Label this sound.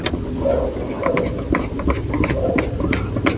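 hand handling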